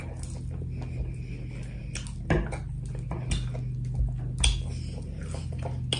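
A few scattered clicks and taps of a fork gathering cooked greens on a wooden cutting board, with faint mouth sounds of eating, over a low steady hum.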